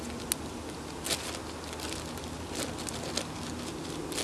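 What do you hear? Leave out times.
Plastic zip-lock bags crinkling and rustling as they are handled and sealed, including a bag filled with ice.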